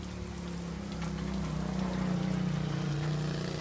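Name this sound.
vehicle engine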